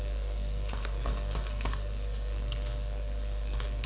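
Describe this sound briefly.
Typing on a computer keyboard: scattered, irregular keystrokes, some in quick little runs, over a steady low hum.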